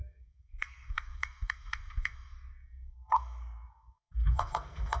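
Smartphone message sounds: a chime tone dies away at the start, then six quick keyboard-tap clicks, about four a second. A single short WhatsApp-style pop comes a little past the middle, and three more taps follow near the end.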